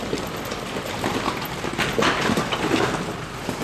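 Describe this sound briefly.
Jeep Wrangler driving over a frozen, rocky creek bed, with ice and stones crackling and crunching under its tyres.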